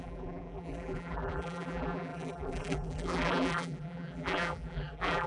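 A man breathing hard as he crouches down in wheat stubble: one long breath with a voiced grunt a little over two and a half seconds in, then two shorter puffs.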